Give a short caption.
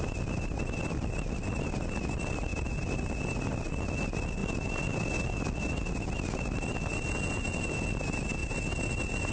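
Wind rushing and buffeting over a roof-mounted camera on a moving car, with road rumble underneath and a thin, slightly wavering high whistle on top.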